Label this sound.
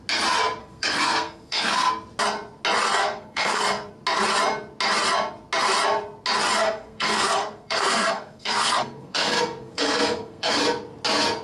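metal file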